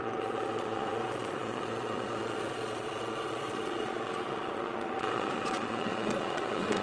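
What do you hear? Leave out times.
Small metal lathe running under power with a steady whine while its cutting tool turns down an aluminium bar.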